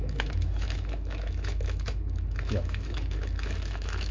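Clear plastic sheet crinkling and crackling in gloved hands, in irregular small crackles, over a steady low hum.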